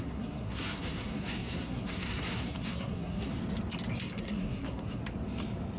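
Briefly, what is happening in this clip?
A man chewing a mouthful of spicy fried chicken sandwich, with small wet mouth clicks and soft rustling of a paper napkin and wrappers, over a steady low hum in the vehicle's cabin.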